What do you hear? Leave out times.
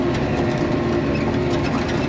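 Case 125 tractor's diesel engine running steadily at about 1,500 rpm under load, pulling a 44-disc harrow, heard from inside the cab. A few faint clicks and rattles come through now and then.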